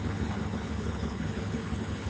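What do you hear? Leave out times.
Indesit front-loading washing machine running with a steady motor hum as the drum turns.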